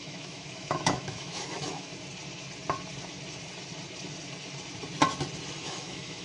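Steel serving spoon clinking and scraping against the cooking pot and plate while curry is scooped out, a few sharp clinks, the loudest about a second in and again about five seconds in, over a steady hiss.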